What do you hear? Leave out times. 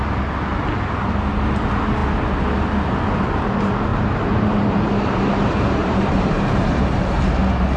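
Street traffic: a steady low rumble.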